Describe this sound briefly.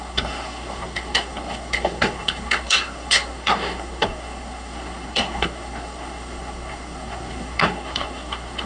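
A screwdriver backing out the spring-loaded screws of a CPU heatsink: scattered metallic clicks and ticks.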